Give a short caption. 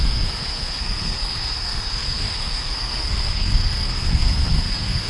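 Field ambience: insects keep up a steady, even high trill, over a low gusting wind rumble that swells and fades.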